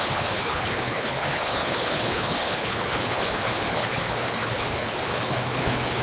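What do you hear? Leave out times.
Compressed air from an air compressor hissing loudly onto a fidget spinner, the spinner's whir rising in pitch as the air drives it faster.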